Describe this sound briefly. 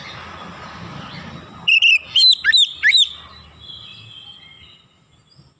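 Oriental magpie-robin (kacer) singing.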